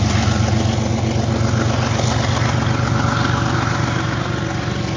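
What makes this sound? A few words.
freight train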